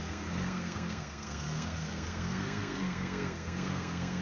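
A motor vehicle's engine running, its pitch rising and falling as it revs.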